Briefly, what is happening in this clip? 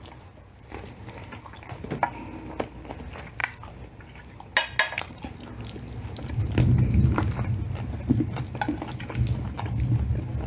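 Eating at a table: forks clinking on plates in scattered short clicks, with wet chewing and mouth sounds of spaghetti and fried chicken being eaten.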